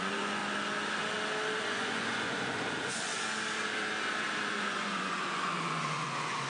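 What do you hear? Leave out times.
Ford Mustang EcoBoost's turbocharged 2.3-litre four-cylinder making a full-throttle dyno pull through one gear, breathing through a Roush closed-box cold air intake.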